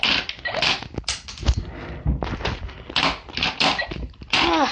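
Shooting sounds in a kids' toy-gun battle: about six short, sharp bursts spread over a few seconds, with a dull thud a little under two seconds in.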